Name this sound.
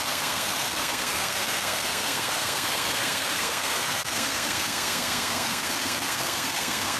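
stream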